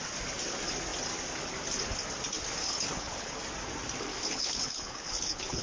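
Someone scrambling through a narrow rock gully: scrapes, ticks and a few knocks of boots, hands and the camera against rock over a steady rushing noise.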